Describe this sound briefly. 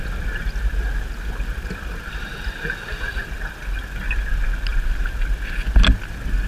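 Underwater recording of scuba divers' open-circuit regulators.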